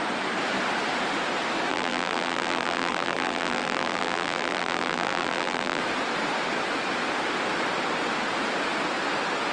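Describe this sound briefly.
Fast, muddy river rushing over rocks in whitewater, a steady noise of water.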